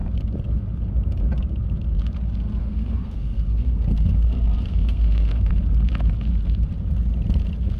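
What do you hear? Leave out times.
Wind buffeting the microphone of a camera riding along on a moving bicycle: a loud, steady low rumble, with the odd click and knock from the ride over the path.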